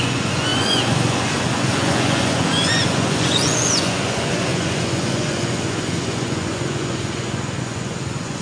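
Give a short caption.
Outdoor ambience: a steady low engine-like rumble.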